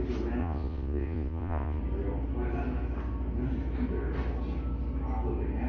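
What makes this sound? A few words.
voices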